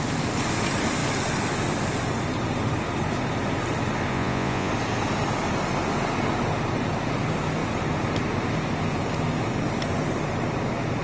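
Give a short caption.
Fire engine's diesel running steadily to drive its pump, under the hiss of a fire hose spraying water onto a smouldering dumpster.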